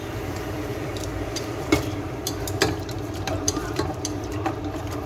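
Water bubbling at a boil in a metal pot while wooden chopsticks stir peeled shrimp, knocking against the pot several times. The strongest knocks come about two and three seconds in.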